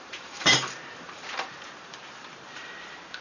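A single sharp clink of hard objects knocking together about half a second in, ringing briefly, followed by a few faint ticks.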